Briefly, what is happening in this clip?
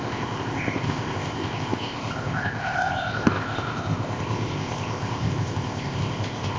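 Distant traffic on a flooded road: motorcycle and truck engines running over a steady background hiss.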